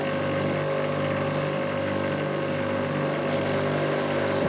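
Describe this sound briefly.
Ruris Pro Power Jet 1900 pressure washer's 2500 W induction motor and pump running steadily under load, with the hiss of water spraying from the floor brush onto concrete.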